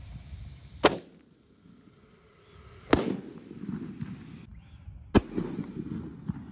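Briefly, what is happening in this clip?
A large 1.9-inch Roman candle firing.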